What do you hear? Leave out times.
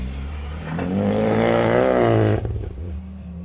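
Rally car engine revving hard on a special stage.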